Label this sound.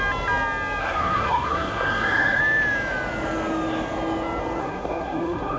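siren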